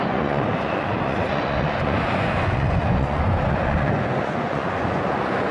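USAF F-15 fighter jet taking off in full afterburner: the steady, loud noise of its two jet engines at full power as it lifts off and climbs away.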